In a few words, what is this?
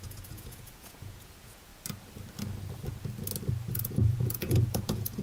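ratchet wrench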